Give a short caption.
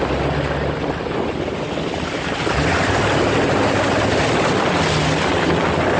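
Off-road vehicle engine running as it drives a rough dirt trail, the engine pitch rising and falling, with tyre and wind noise.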